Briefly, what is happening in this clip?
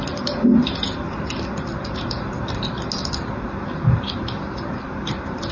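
A small knife blade cutting and prying into a crumbly ball of dried, pressed soap, giving a scatter of soft crackles and scrapes with a few louder crunches.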